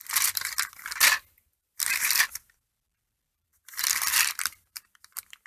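Clear plastic parts bags crinkling as they are handled, in three rustling bursts, followed near the end by a run of small crackles.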